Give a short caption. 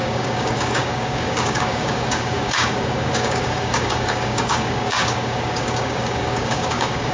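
Typing on a laptop keyboard.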